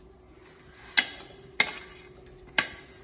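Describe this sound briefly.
Scattered clinks and knocks of kitchen dishes, about six sharp ones, as a plate knocks against an aluminium cooking pot and is set down on the counter while grated jaggery is tipped into the pot.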